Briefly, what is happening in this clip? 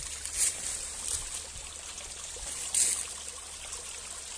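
Small forest stream trickling and splashing down over mossy rocks in shallow cascades, a faint steady watery hiss.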